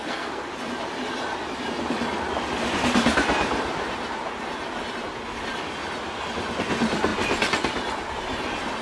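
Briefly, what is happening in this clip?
Passenger coaches of an express train rushing past at speed close by, their wheels rolling and clattering on the rails.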